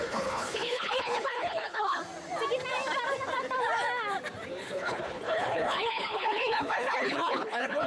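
Voices of several people talking over one another in a group; only speech, with no other clear sound.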